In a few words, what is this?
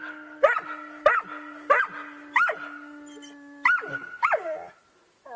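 dog howling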